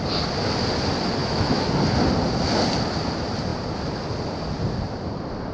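Sea surf washing on a rocky shore, with wind rushing on the microphone. It swells about two seconds in, then eases.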